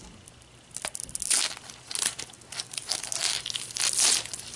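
Clear tape being peeled and torn off the seam of a plastic surprise egg: quiet at first, then a run of short rips starting about a second in, the loudest about one and a half seconds in and again near four seconds.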